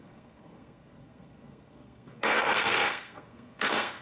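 An AA alkaline battery clattering on a hard desk top: a rattling run of quick knocks about two and a half seconds in as it bounces, then a single shorter clack near the end. In this drop test, a bounce like this marks the battery as dead.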